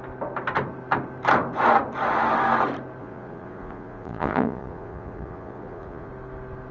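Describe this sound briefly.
A steady machine hum.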